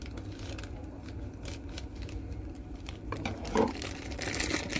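Thin clear plastic bag crinkling and rustling as a small vinyl figure is unwrapped, with scattered small clicks; the crinkling grows louder and busier in the last second or so.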